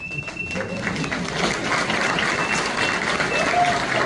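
Audience applauding and cheering, with a few high-pitched calls over the clapping; the applause starts suddenly and swells over the first second or two.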